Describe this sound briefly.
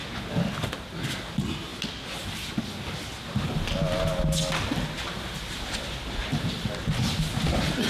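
Grapplers sparring on foam mats: bodies and bare feet scuffling and thudding on the mat, with sharp slaps and knocks scattered throughout and the wrestlers' breathing and grunts.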